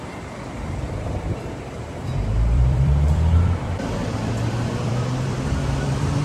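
Car engine and road traffic noise. A vehicle engine runs up with rising pitch about two seconds in, then settles into a steady low hum.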